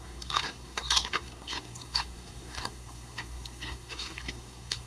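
A person biting into and chewing a Lay's ketchup-flavoured potato chip: faint, irregular crunches, the clearest in the first second or so.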